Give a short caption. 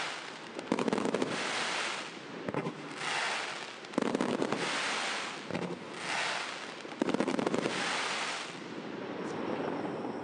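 A 140-shot, 30 mm category F4 firework cake firing.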